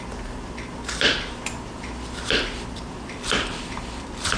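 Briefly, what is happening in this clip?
Chef's knife cutting through a sweet onion and knocking on a cutting board.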